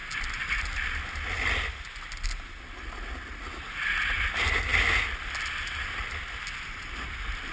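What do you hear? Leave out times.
Snowboard sliding over bumpy, cut-up piste snow: a continuous scraping hiss that swells and eases with the turns, mixed with low wind buffeting on the microphone.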